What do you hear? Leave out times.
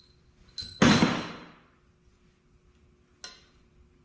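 Metal clanks and knocks as a steel valves-out Cummins cylinder head and its parts are handled on a steel workbench.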